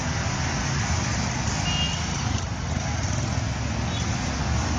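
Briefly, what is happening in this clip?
Steady rumble of a road vehicle's engine running.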